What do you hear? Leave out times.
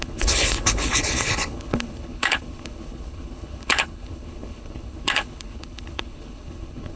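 A string of short, separate clicks and pops.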